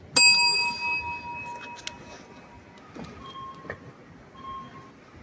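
A counter service bell struck once, ringing out and fading away over about two seconds. The ring calls a clerk to the counter.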